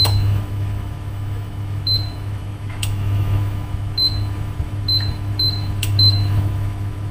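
Induction hob's touch controls beeping as they are pressed to set the heat: about eight short, high beeps, unevenly spaced, with a few light clicks.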